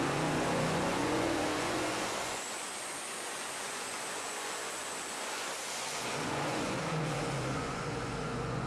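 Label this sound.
car engine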